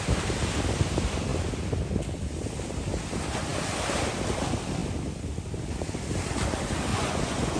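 Choppy sea waves splashing and washing, the hiss swelling and fading every two to three seconds, with wind buffeting the microphone.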